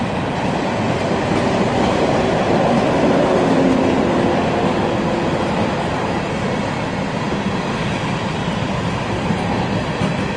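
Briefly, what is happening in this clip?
Freight train cars rolling past close by: steel wheels clattering over the rail joints with a continuous rumble.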